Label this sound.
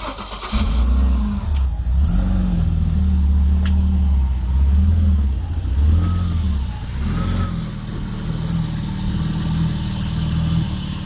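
car engine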